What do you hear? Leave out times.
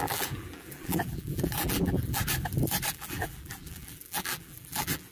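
Kitchen knife chopping fresh parsley on a wooden cutting board.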